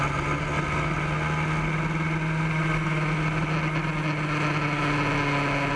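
Racing kart engine heard up close from a camera mounted on the kart, running at a steady pitch and easing off slightly near the end.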